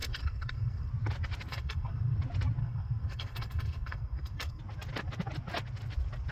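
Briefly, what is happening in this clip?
Metal hand tools clinking and knocking against the alternator and its mounting bolts in a Toyota Yaris engine bay.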